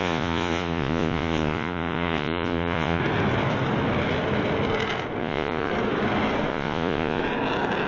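Loud, steady roar of a military jet aircraft's engines during an airshow flying display, with a slight dip about five seconds in.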